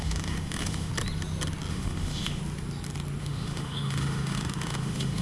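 Scattered light clicks and crinkles of a shrink-wrapped pack of small plastic drink bottles being handled, over a faint steady low hum.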